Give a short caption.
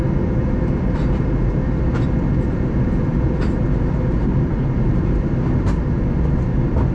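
Steady cabin drone of an Airbus A321neo airliner in flight, heard from inside the cabin near the front: engine and airflow noise with a faint steady hum, during the descent towards landing. A few light clicks come through it.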